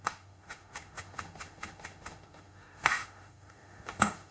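Chef's knife chopping a green chilli on a plastic chopping board: a quick run of light taps, about five a second, then two louder knocks in the second half.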